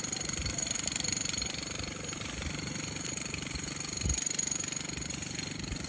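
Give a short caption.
An engine running steadily in the background, a rapid low throb.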